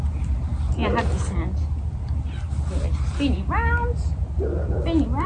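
Sheep bleating: two short calls in the second half, the first rising and then held.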